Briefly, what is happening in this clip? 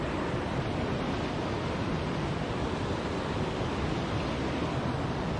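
A river rushing steadily: an even, unbroken sound of flowing water.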